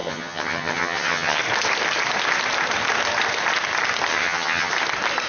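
Audience applauding, a steady crowd of clapping hands.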